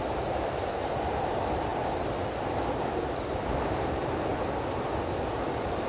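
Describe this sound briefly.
Designed night-time sci-fi ambience.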